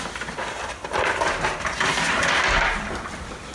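A sheet of paper being handled and rustled in a few short bursts as it is lifted up.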